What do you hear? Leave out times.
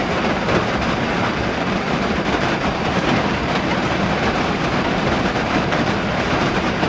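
Steady rain falling on a car's roof and windows, heard from inside the car: an even hiss with many small drop taps.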